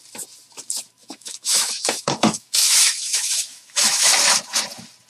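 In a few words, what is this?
shrink wrap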